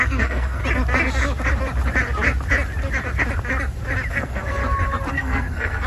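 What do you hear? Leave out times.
A large flock of Jinding laying ducks quacking together, a dense chatter of many overlapping calls.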